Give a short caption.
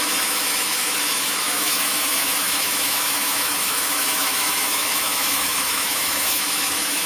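Band sawmill running steadily, its blade cutting lengthwise through a teak log: an even, unbroken machine noise.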